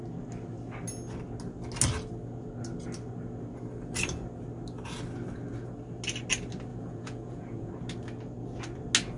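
A handful of sharp clicks and light knocks as the plastic discharge elbow and its bolts are handled and fitted to a garbage disposal, over a steady low hum.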